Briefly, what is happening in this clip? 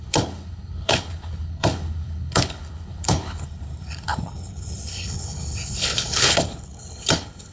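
Hatchet chopping into a downed log.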